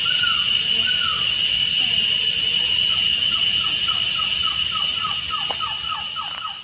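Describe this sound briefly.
Constant chorus of cicadas, a steady high-pitched drone, with trogons calling over it in several short runs of soft, repeated down-slurred notes.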